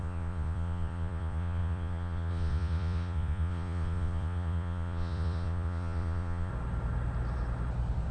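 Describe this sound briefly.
Steady low rumble of outdoor background noise, with faint high chirps here and there.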